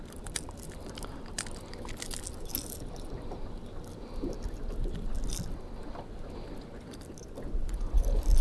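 A lipless crankbait's treble hooks being worked free of a caught white bass's mouth by hand: scattered clicks and scrapes of lure, hooks and fish being handled. Low wind rumble on the microphone comes and goes, strongest near the end.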